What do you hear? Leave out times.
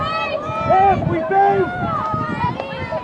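Several voices shouting and calling across a soccer field during play, overlapping one another.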